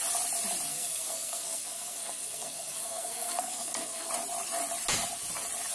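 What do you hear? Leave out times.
Small anchovies sizzling as they fry in hot oil in a wok, with a spatula stirring them and clicking and scraping against the pan.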